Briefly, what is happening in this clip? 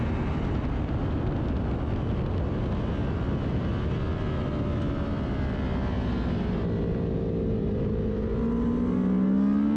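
Kawasaki Ninja 400 parallel-twin engine heard onboard at track speed under heavy wind rush.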